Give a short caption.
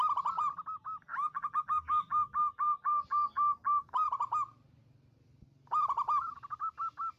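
Zebra dove (perkutut) cooing: about ten runs of fast staccato notes, all at the same pitch.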